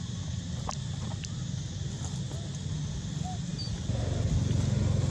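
Steady high insect buzz with two sharp clicks about half a second in, then the dry-leaf rustle of a long-tailed macaque walking over fallen leaves, growing louder from about three and a half seconds in.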